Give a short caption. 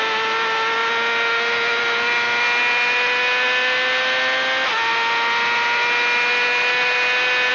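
2018 Yamaha R6's inline-four engine through an Akrapovic full-system exhaust, revving high under load.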